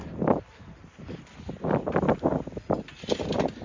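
A steel diamond-plate hatch lid in a flatbed truck bed being handled and lifted open to uncover the gooseneck hitch ball, giving irregular knocks and rattles in three bunches.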